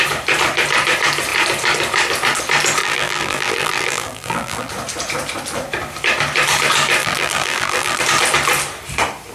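Wire whisk beating a thin yogurt and crème fraîche mixture in a plastic bowl: fast, rhythmic swishing and clicking of the wires against the bowl at several strokes a second. It stops for about two seconds partway through, starts again, and ends with the whisk laid down a little before the end.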